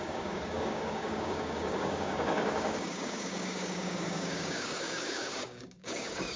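Cordless Makita drill turning a hole saw through 1/8-inch steel plate: a steady grinding cut with the drill motor running. It eases off briefly near the end, starts again, then stops abruptly.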